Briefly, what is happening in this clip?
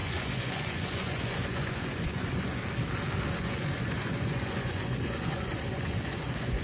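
Tortilla-wrapped burritos sizzling in a nonstick frying pan on a canister camp stove, a steady frying hiss that grows stronger as the pan heats.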